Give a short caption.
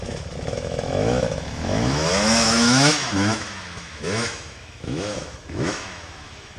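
Enduro dirt bike engines revving hard in repeated bursts.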